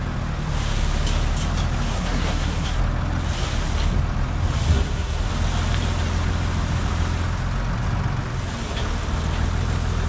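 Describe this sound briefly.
Tractor diesel engine running steadily, with a few sharp knocks or clunks over it.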